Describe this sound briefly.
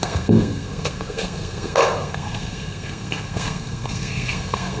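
Hands handling a black cardboard box and a soft eyeglasses case.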